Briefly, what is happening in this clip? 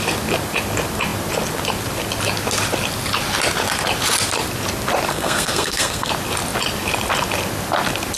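Biting and chewing of a crispy deep-dish pizza crust: a run of sharp crunches and crackles.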